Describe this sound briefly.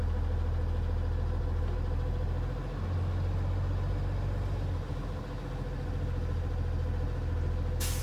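School bus engine running at low speed with a steady low hum as the bus creeps up to floodwater.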